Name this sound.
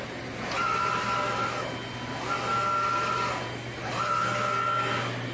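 printer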